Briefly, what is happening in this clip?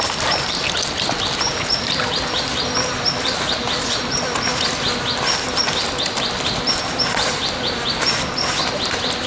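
Forest ambience of birds and insects over a steady hiss.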